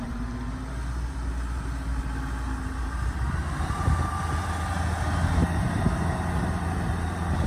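Engines of a loaded tracked rice carrier and a Kubota DC93 combine harvester running steadily, with a low drone whose note shifts about three and a half seconds in.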